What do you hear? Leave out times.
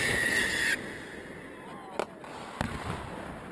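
Aerial fireworks display.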